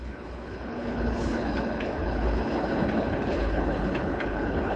Soundscapes > Urban
Tram passing Recording 11
Rail, Tram